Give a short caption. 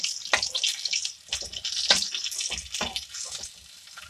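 Rohu fish steaks sizzling in hot oil in an aluminium kadai, with crackling spits and a metal spatula scraping and clicking against the pan as the pieces are turned and lifted.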